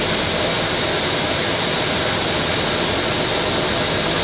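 Steady flight-deck background noise of a Boeing airliner in flight: an even hiss of airflow and air conditioning that does not change.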